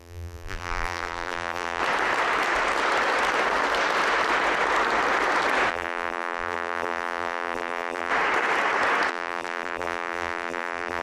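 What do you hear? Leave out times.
Audience applauding after a piano performance.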